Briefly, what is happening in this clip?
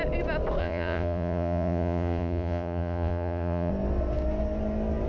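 Suzuki Swift Sport rally car's 1.6-litre four-cylinder engine at full stage pace, heard from inside the cabin: the engine note climbs as it revs out through the gears and drops each time the driver shifts or lifts for a corner, over and over.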